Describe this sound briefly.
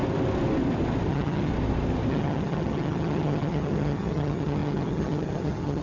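A slow-moving rail vehicle rolling past close by.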